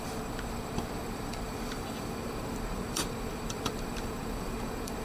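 Light clicks and ticks of fingers working the metal fan and copper heatsink assembly of a ThinkPad T60 cooling system, pressing the small copper tabs down over the fan frame. One sharp click a little past the middle is the loudest, with a few fainter ticks just after it, over a faint steady hum.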